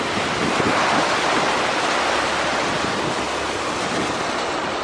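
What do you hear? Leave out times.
Wind gusting on the microphone over the steady rush of river water churned up by the ferry moving through it.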